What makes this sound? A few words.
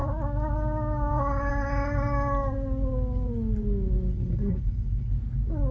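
cat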